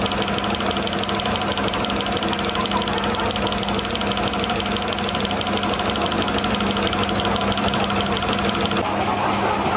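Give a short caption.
A motor running steadily at an even pitch.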